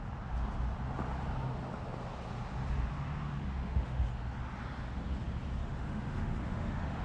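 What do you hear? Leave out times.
Road traffic passing along a busy road, heard over a low wind rumble on the microphone of a camera riding on a moving bicycle.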